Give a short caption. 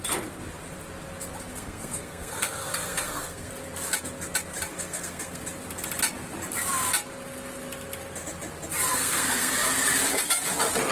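Diesel hydraulic excavator engine running steadily under load, with a few sharp knocks of its steel ripper tooth against granite.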